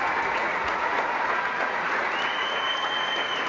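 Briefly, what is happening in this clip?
Theatre audience applauding steadily.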